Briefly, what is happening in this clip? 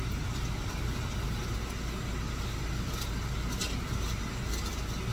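Car idling while stopped, heard from inside the cabin: a steady low hum with a few faint clicks.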